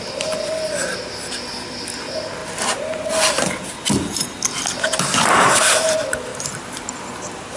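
Handling noise from an air-conditioner circuit board being shifted and rubbed on a desk. A run of clicks and knocks falls around the middle, with two sharper knocks. A faint short call repeats in the background about once a second.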